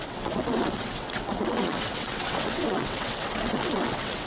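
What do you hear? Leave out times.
Rain on a vehicle.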